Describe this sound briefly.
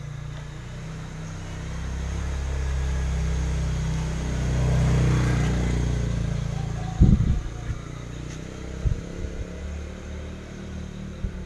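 Chickens clucking among light clicks.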